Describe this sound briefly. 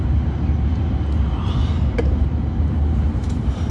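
Steady low rumble of a Shinkansen bullet train running at speed, heard inside the passenger cabin.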